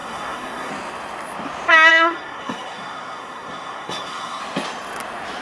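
Tank wagons rolling past with a few faint wheel clicks. About one and a half seconds in comes a short horn blast, one steady pitched tone of about half a second and much louder than the passing wagons.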